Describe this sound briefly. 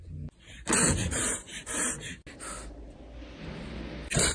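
Feral tabby kitten hissing and spitting: about five sharp, sudden spits with a softer, longer hiss in between. It is the defensive warning of a frightened kitten.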